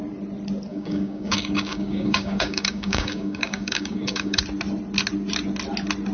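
Irregular small clicks and taps of a precision screwdriver and fingers handling the mini PCIe Wi-Fi card and its antenna wire connectors in the open laptop bay, starting about one and a half seconds in, with one sharper click around the middle.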